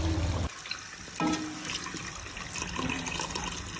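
Ghee cooking down from butter in an aluminium pot, faintly bubbling and crackling as it is stirred and ladled. A single sharp metal clink of the steel ladle against the pot comes about one and a half seconds in.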